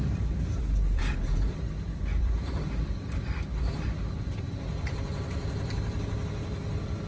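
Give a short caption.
Truck engine and road noise while driving: a steady low rumble.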